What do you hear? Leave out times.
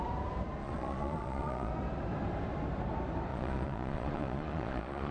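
Vienna U-Bahn metro trains running through an underground station, with a steady rumble of wheels on track.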